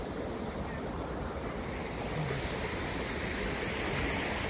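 Steady rush of river water pouring over a weir, growing a little louder about halfway through, with a low rumble of wind on the microphone.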